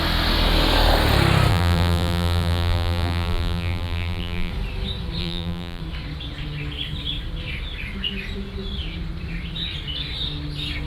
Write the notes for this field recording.
Waterfront Park, Birds singing, Traffic Sound, A distant ship whistle